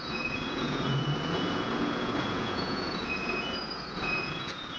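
A pickup truck driving across a concrete garage floor: a steady rumble of road noise with a scatter of short, high-pitched squeals at several different pitches.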